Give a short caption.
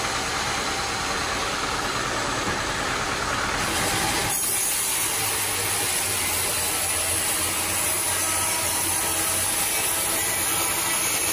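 Sawmill band saw running steadily.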